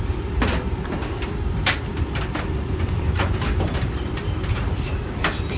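Hand screwdriver turning a screw through a small steel bracket held in a bench vise, giving scattered sharp metal clicks. A bird cooing goes on behind it.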